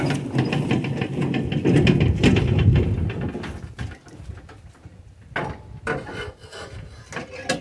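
Plastic tow-behind dump cart rolled over rough ground, its body and steel tow bar rattling for about four and a half seconds; then a few separate metal clicks and knocks as the tow bar is set onto the riding mower's hitch.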